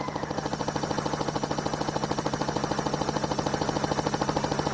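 Toy helicopter running with its rotor spinning: a steady motor hum with a fast, even clicking of about ten clicks a second.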